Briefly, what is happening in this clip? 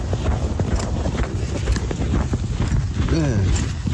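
Footsteps crunching through deep snow: an uneven run of soft thuds and crunches from a person and a leashed dog pushing through it.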